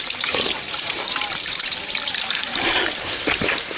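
A small stream trickling and burbling over rocks, with little bubbling plinks throughout. A single sharp click comes about three and a half seconds in.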